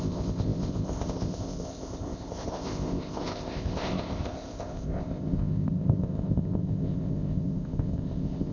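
Heavy wind noise on the microphone from riding at speed, with a snowboard's edges scraping and hissing over packed snow. The hiss fades about halfway through while the low wind rumble carries on.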